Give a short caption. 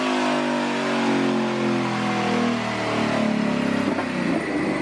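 Twin-turbocharged 5.0 Coyote V8 of a 2019 Mustang GT winding down on a chassis dyno after a full-throttle pull.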